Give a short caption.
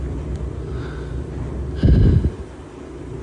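LG washing machine running, a steady low rumble and hum.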